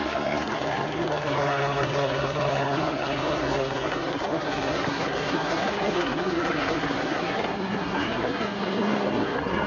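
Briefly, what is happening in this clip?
Single-engine light helicopter (AS350 Squirrel type) hovering and flying close overhead.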